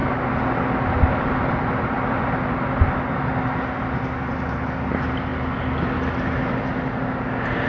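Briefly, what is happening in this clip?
A steady low hum with background hiss.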